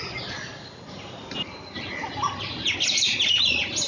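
Pair of black drongos calling, with scattered notes and a quick run of high, sharp notes about three seconds in, the loudest part.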